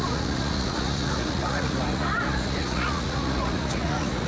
The demolition of a ten story building, constructed near Union Station in 1928 to house traveling salesmen. The implosion was executed to make way for high rise luxury apartments. 400 holes were drilled, 350 lbs. of dynamite was inserted, and...
Houston, TX, USA, 9 December, 12:30